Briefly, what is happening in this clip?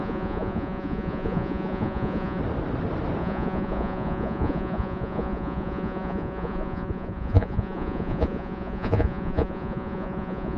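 Wind rushing over the microphone of a camera riding along on a bicycle, a loud steady rumble.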